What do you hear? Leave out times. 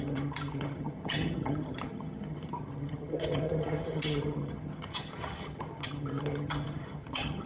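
A person chewing a mouthful of food eaten by hand, with many sharp crisp clicks of chewing and biting through it. Faint speech-like voices come and go in the background.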